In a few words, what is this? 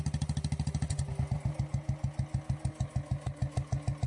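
motorcycle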